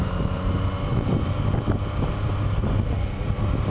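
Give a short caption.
Motorcycle engine running under way with wind noise on the bike-mounted microphone.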